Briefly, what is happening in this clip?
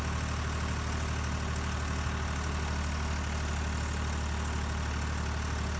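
Deutz-Fahr tractor's diesel engine running under way, heard from the driver's seat.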